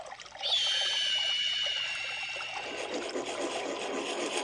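A high ringing tone starts about a second in and fades over the next two seconds. Then comes a steady rasping scrape of a sharpening stone worked against a hatchet blade clamped in a vise.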